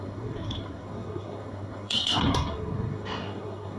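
A few light knocks of a metal spoon against a steel bowl and a clay mug about two seconds in, as the last of the besan is tapped out, over a low steady hum.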